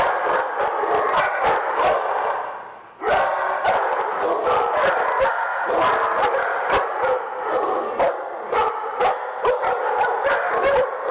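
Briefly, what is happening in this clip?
A group of dogs barking almost nonstop, many barks overlapping.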